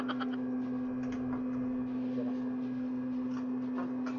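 A steady low hum, with a short quick rattle in the first half second and a few faint clicks later on as a ring light's tripod stand is handled and extended.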